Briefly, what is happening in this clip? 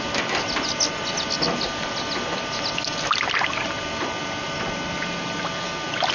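Small water splashes and drips around a canoe drifting on the lake, in scattered short strokes.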